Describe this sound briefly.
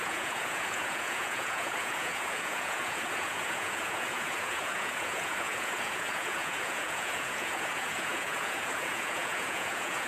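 A steady, even rushing hiss of outdoor ambience, unchanging throughout, with no distinct events.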